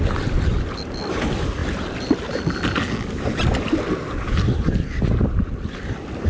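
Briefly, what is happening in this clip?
Wind buffeting the microphone over the wash of water against a small boat, steady throughout, with scattered small knocks.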